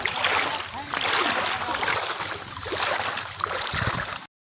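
Low rush of floodwater running over a road, with faint distant voices over it; the sound cuts off abruptly near the end.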